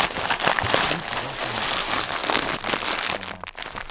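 A hand rummaging in a nylon stuff sack full of plastic-wrapped food: rustling and irregular crinkles of the fabric and packaging.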